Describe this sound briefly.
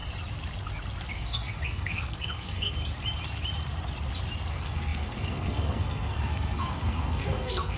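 African goslings peeping, a run of short high calls repeated in quick clusters, over a faint steady trickle of water.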